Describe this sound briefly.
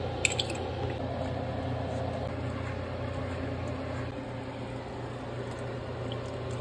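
Stovetop cooking: a steady low hum throughout, with whipping cream poured into a soup pot and a few light clicks.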